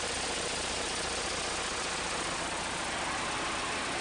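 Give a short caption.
1916 Dodge Brothers four-cylinder engine idling steadily, on its first run after at least six years in storage.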